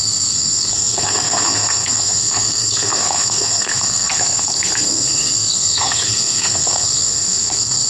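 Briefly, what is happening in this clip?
Loud, steady chorus of insects.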